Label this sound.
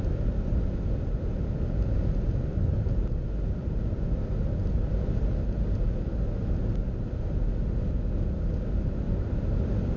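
car engine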